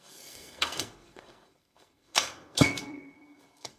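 Stainless steel chimney pipe being handled and fitted together: a soft scrape, then a few sharp metal knocks, the last one leaving the pipe ringing for about a second.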